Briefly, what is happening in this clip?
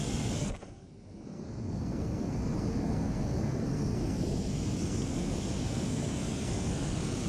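Steady rush of whitewater pouring over a concrete dam spillway and churning in the river below, with wind buffeting the microphone.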